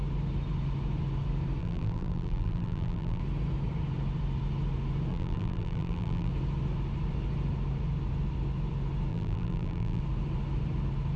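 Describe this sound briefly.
Helicopter engine and rotor noise, a loud, steady drone with a strong low hum that does not change.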